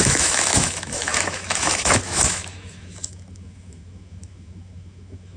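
Plastic packaging crinkling and rustling for about three seconds as it is handled, with a sharp click near the end of the rustling.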